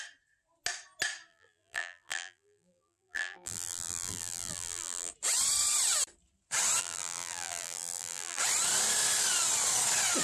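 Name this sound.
drill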